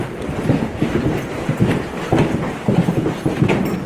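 Footsteps of several people on a hard corridor floor, an irregular patter of short knocks with clothing rustle.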